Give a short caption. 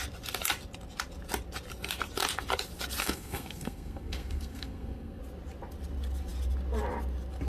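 Foil wrapper of an Upper Deck hockey card pack crinkling and crackling as it is torn open by hand.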